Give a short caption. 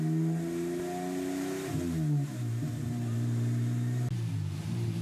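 BMW E30 325is M20 straight-six, turbocharged with a Holset HE351 at 10 psi, revving under load on a chassis dyno.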